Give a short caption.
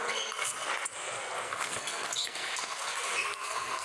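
Ping pong balls clicking off the table and off sandpaper bats in rallies, with more ball clicks from neighbouring tables over a steady babble of voices in the hall.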